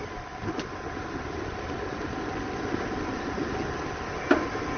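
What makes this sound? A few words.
drill press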